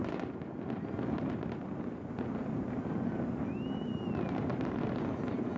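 Aerial fireworks display: shells bursting and crackling over a steady low rumble, with quick runs of sharp cracks near the start and again about two thirds of the way through. A brief whistle rises and falls about three and a half seconds in.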